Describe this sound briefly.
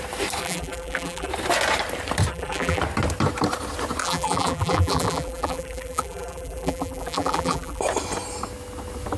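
Hands working car wiring looms and plastic plug connectors behind a dashboard.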